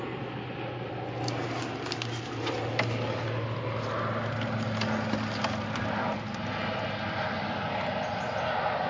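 Black plastic tub being handled and set down on dry leaf litter and twigs, with a run of sharp clicks and crackles in the first half. A steady low hum runs underneath.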